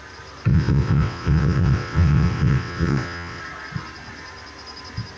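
Computer keyboard being typed on in a quick run of dull keystroke thumps for about two and a half seconds, followed by a few scattered single taps.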